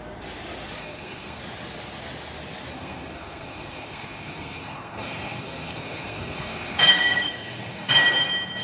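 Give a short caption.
Compressed-air spray gun hissing as paint is sprayed.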